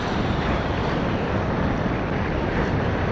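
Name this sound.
model airplane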